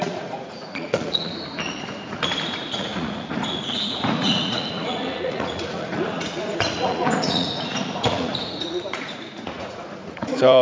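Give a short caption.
Handballs bouncing on a wooden sports-hall floor and being thrown and caught in a string of short knocks, with players' voices calling out, all echoing in the hall.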